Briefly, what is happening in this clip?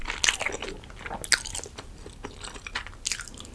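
Close-miked chewing of salmon sushi: wet, irregular mouth clicks and smacks that go on throughout.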